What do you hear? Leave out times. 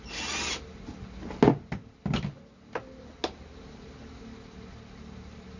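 Plastic fan parts handled and fitted by hand, giving scattered clicks and knocks, with two short bursts of noise.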